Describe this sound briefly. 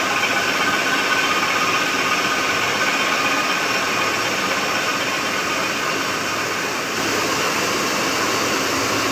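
Flywheel facing machine resurfacing a spinning flywheel, a belt-driven grinding head working across its face. A steady, loud grinding hiss runs over the whir of the machine's motor and drive.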